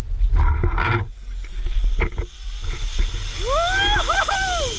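A zipline rider yelling as he sets off, long cries that rise and fall in pitch starting about three and a half seconds in, over wind rushing across the microphone; a few knocks from the gear come first.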